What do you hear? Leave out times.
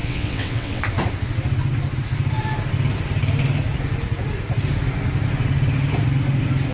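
Motorcycle engine running steadily close by, a low rumble, with general street noise.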